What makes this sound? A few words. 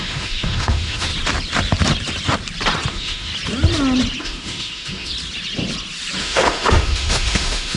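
cattle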